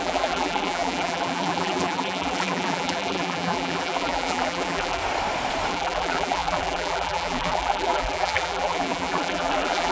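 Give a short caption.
Shallow river water running steadily over stones and gravel.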